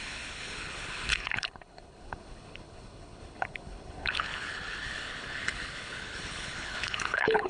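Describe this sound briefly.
Stream water heard through a camera dipping in and out of a shallow pool.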